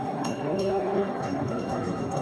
City Centre, Sheffield, South Yorkshire, UK - Halloween Carousel
Halloween party in Sheffield. Carousel scarier than ever.